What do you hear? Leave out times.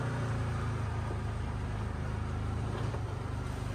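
Side-by-side UTV engine running steadily as it drives, heard from inside the cab.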